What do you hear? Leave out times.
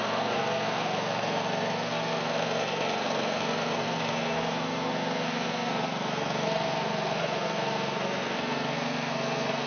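Small garden tractor engine running steadily at an even pitch while the tractor stands still, waiting to be hooked to the pulling sled.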